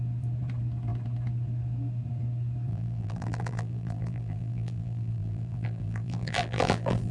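Long fingernails tapping and clicking against pressed eyeshadow pans while fingertips pick up shimmer shadows: faint light taps throughout, then a few sharper clicks near the end.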